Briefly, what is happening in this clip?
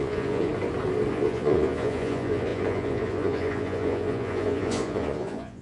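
Two submersible aquarium pumps running, with a steady hum and rushing water as they push water through hoses into plastic gallon bottles.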